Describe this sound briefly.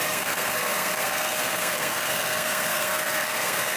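Film projector running: a steady mechanical whir with a thin steady hum.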